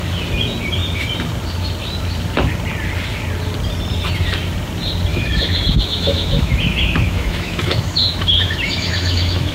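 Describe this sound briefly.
Outdoor ambience of songbirds chirping and calling throughout, over a steady low hum, with a few sharp knocks at irregular moments.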